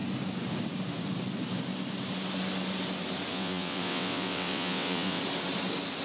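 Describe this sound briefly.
Small propeller airplane's engines and propellers droning steadily in cruise, heard from inside the cockpit.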